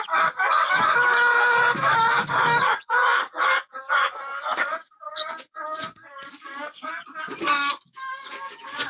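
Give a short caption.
A brood of newly hatched chicks peeping together, mixed with a mother hen's clucks.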